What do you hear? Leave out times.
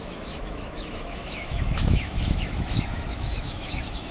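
Small birds chirping.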